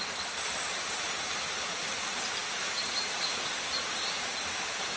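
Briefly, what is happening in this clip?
Steady rushing water with no rise and fall, with a few faint bird chirps here and there.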